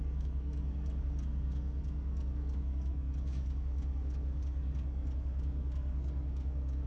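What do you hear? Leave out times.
Tadano 180G-5 crane's diesel engine running steadily, heard from inside the operator's cab as a low drone.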